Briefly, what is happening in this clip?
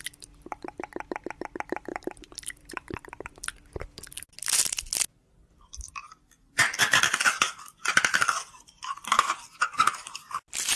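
Close-miked ASMR mouth sounds: crunchy bites and wet chewing and smacking right against the microphone.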